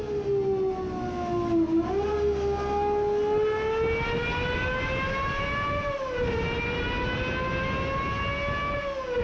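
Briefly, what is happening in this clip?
Naturally aspirated Cosworth GMA V12 engine of the Gordon Murray T.50, running on a dyno through a simulated lap at high revs.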